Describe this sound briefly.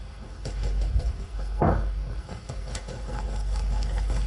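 Wire whisk beating a thick egg, milk and flour batter in a glass bowl, clicking quickly against the glass.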